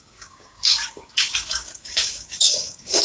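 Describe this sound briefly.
Close-miked eating sounds: a string of short, irregular wet clicks and smacks from chewing and from fingers mixing rice and curry on a steel plate.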